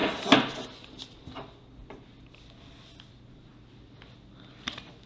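A few sharp metallic clicks and knocks, then scattered lighter taps: a metal trading-card tin being handled on a wooden table and its lid taken off. The loudest clicks come in the first half second.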